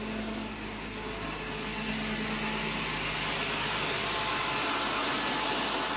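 Truck engine and road noise heard from inside the cab while driving, a steady hum and rush of noise.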